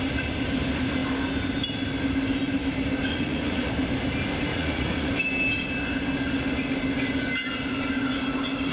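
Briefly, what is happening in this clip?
Freight train of open gondola wagons rolling past: wheels clicking over rail joints over a steady low rumble and hum.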